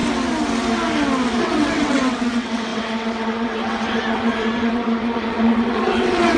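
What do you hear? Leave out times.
IndyCar race cars' twin-turbo V6 engines passing one after another at racing speed, each engine note dropping in pitch as the car goes by, about twenty passes in all over a steady hum.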